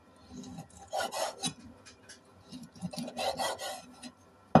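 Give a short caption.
A cleaver slicing raw chicken on a wooden cutting board: rasping, scraping strokes of the blade through the meat and along the board.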